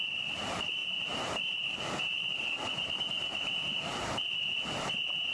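Ghe ngo crew's wooden paddles splashing in unison, about three strokes every two seconds, under a shrill whistle held on one high note and broken off briefly now and then to pace the stroke.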